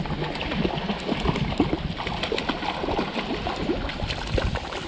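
A hooked trout splashing and sloshing in the shallow water at the stream's edge as it is reeled in, with many small irregular splashes over the sound of the flowing stream.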